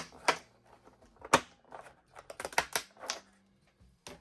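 Clear plastic packaging crinkling and crackling as it is handled and pulled away, in a run of irregular sharp crackles that stop shortly before the end.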